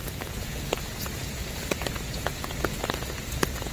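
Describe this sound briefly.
Rain falling on wet soil and a patch of grass and poppies: a steady hiss dotted with countless small raindrop ticks.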